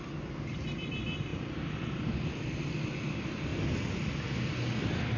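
A motor vehicle's engine running steadily, a low, even rumble.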